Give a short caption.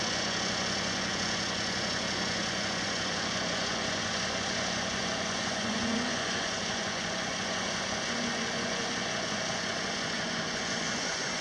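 Six-cylinder diesel engine of a 1982 International S1954 bucket truck idling steadily.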